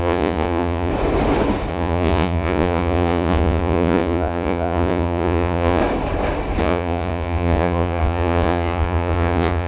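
Train running along the track, heard from inside the front of the train: a steady rumble and rattle with scattered clicks from the wheels on the rails.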